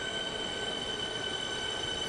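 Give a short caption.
Siemens Nexas electric train running at a platform: running noise with a steady electrical whine of several high tones that hold level.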